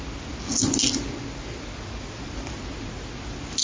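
Two short metallic clicks of brass Hong Kong coins touching as they are handled, about a second in, the second one louder and sharper; a faint tick near the end.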